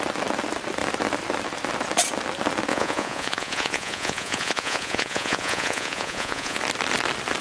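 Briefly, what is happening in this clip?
Steady rain falling, a dense patter of drops throughout.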